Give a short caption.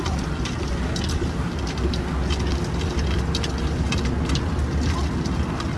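Light clicks and rustling from a hand mixing a crumbly masala mixture in a steel bowl, over a steady low rumble of street traffic.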